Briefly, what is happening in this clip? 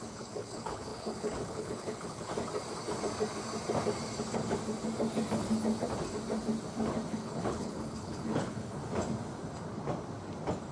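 Narrow-gauge steam train, the Fletcher Jennings 0-4-0 well tank 'Dolgoch' with vintage carriages, running past. Its wheels click rhythmically over the rail joints.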